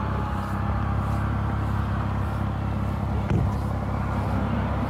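Snowmobile engines running: a steady low hum, with a faint whine that slowly drops in pitch. One sharp knock about three and a half seconds in.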